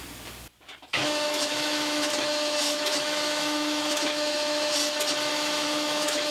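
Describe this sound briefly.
Homemade hydraulic forging press running: its electric motor and hydraulic pump hum at a steady pitch while the ram is worked.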